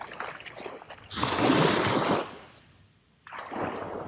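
Small waves washing up on a sandy shoreline, with a loud rush of water noise about one and a half seconds in that lasts about a second, then a second wash starting near the end.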